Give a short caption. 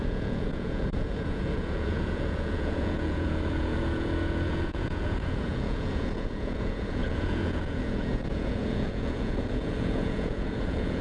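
Honda TMX 125's single-cylinder four-stroke engine running steadily while the motorcycle is ridden on the road, mixed with a constant rush of wind noise on the helmet-mounted camera; the engine note shifts pitch a few times as the speed changes.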